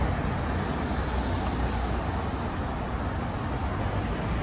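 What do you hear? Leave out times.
Road traffic passing.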